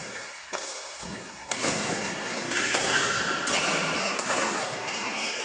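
Badminton rally: rackets striking a shuttlecock again and again in quick succession, about once every second or less.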